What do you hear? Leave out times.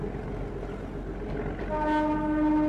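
Horn of a metre-gauge train's locomotive sounding two blasts over the steady running noise of the train.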